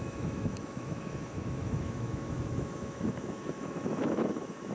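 JR 105-series electric train cars moving past at close range, with a low, uneven rumble from the wheels and running gear.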